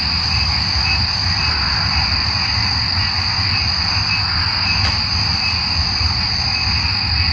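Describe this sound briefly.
Steady high-pitched chorus of night insects.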